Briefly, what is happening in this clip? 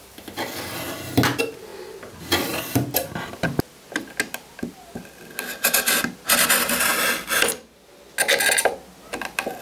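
Knife blade scoring lines across a softwood 2x4 against a steel square: a run of separate scraping strokes with short pauses between them.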